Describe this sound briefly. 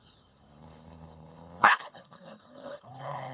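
A dog growling low.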